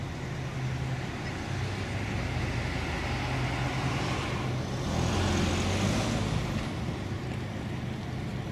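The four Wright R-3350 radial piston engines of a Lockheed L-1049 Super Constellation droning steadily on final approach, swelling louder about halfway through.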